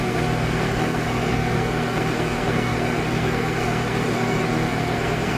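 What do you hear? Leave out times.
Electric fireplace running: a faint, steady mechanical hum with a low buzz, without any crackling.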